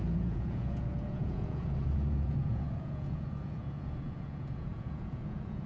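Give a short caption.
BMC Condor single-deck bus engine heard from inside the passenger saloon while driving.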